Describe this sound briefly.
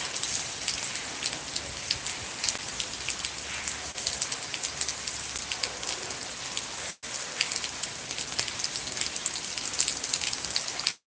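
Steady rain falling, a dense hiss sprinkled with many small drop ticks.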